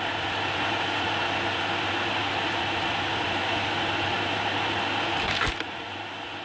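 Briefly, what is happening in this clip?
Dyson cordless stick vacuum running on a laminate floor, a steady motor whine with sharp clicks and crackles of grit and debris being sucked up through the head.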